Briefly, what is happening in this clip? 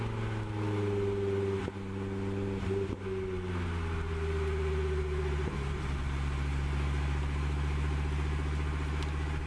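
Exhaust of a tuned Ford Focus RS Mk2's turbocharged five-cylinder engine, picked up by a microphone on the rear diffuser.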